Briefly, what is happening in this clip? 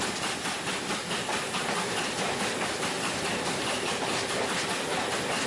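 Steam-hauled passenger train running along the line behind GWR Hall class 4-6-0 No. 6988 Swithland Hall: a steady rushing noise, with the carriage wheels clicking over the rail joints.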